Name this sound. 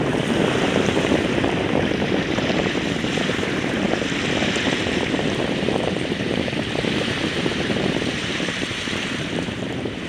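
wind and surf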